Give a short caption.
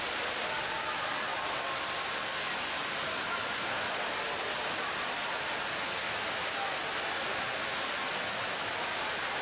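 Steady hiss-like background noise, with faint, indistinct voices murmuring underneath.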